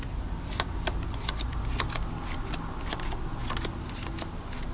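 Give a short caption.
Clay poker chips clicking as they are fingered and stacked: a run of sharp separate clicks.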